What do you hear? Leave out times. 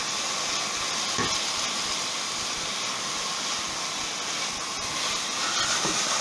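Diced pork and vegetables sizzling in a hot non-stick frying pan while being stirred with a silicone spatula.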